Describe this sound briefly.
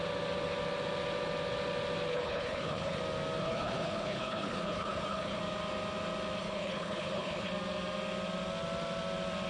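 FPV quadcopter's electric motors and propellers whining steadily, heard from the drone's own onboard camera, with a hiss of rushing air.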